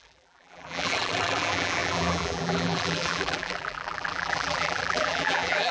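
A lorry's engine running in a steady low hum that drops in pitch about one and a half to two and a half seconds in as the truck slows. Voices of a group of men build up near the end.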